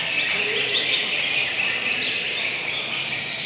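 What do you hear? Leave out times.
Several caged songbirds singing at once, a dense run of overlapping chirps and short phrases.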